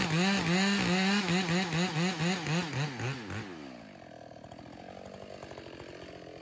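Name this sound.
chainsaw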